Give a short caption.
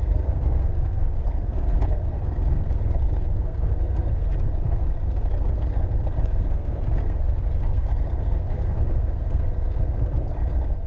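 Piper Archer's four-cylinder Lycoming engine and propeller running steadily at low taxi power, heard from inside the cabin as an even, low drone.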